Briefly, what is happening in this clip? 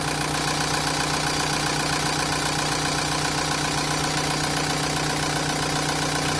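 Liebherr A 314 Litronic wheeled excavator's Deutz diesel engine idling steadily.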